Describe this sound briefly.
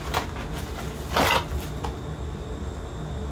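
A small paperboard product box being opened by hand.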